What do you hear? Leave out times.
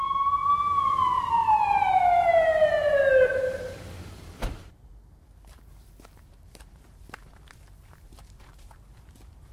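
Ambulance siren giving one long wail that rises.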